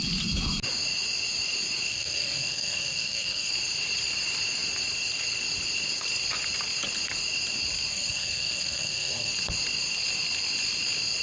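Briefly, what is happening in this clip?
Night insects calling in a steady chorus of several high pitched tones.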